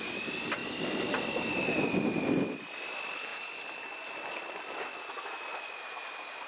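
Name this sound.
fishing reel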